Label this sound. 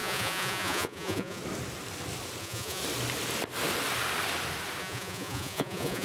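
fireworks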